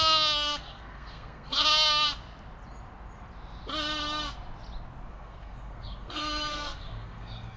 Lamb outside fence in distress, calling to its mother on the other side of the fence. Recorded on a Marantz PMD 661, 23 August 2021, with a Rode NT4.